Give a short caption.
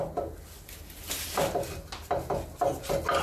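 A new Land Rover Series brake drum being worked onto the hub over brake shoes wound all the way in: the drum scrapes and rubs against the shoe linings and backplate as it is pushed and twisted. Several sharp knocks come in between.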